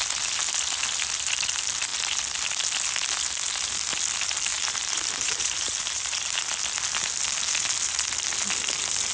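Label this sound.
frying food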